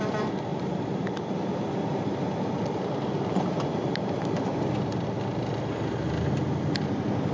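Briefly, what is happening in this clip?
Road traffic heard from inside a car: a steady low rumble of engines and tyres.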